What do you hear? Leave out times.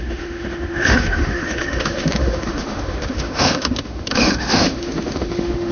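Brushless motor of an RC rock crawler (Hobbywing Xerun AXE) humming and whining as the truck creeps up a rocky trail.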